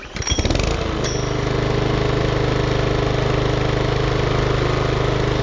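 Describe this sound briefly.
Tesco petrol rotary lawnmower's small four-stroke engine pull-started.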